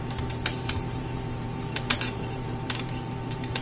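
3 mm knitting needles clicking irregularly as purl stitches are knitted quickly, over a steady low hum.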